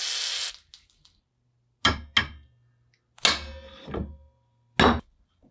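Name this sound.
hammer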